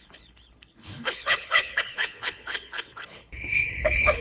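A person giggling: a quick run of short, high-pitched laughs, about five or six a second, starting about a second in. Near the end a steady, high, pulsing chirring tone comes in.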